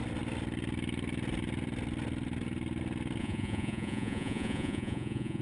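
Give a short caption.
Cruiser motorcycle engine running at riding speed, a steady low rumble, with wind rushing over the microphone.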